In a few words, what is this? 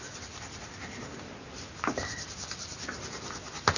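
pen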